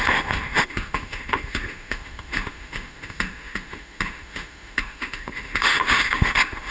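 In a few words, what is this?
punching bag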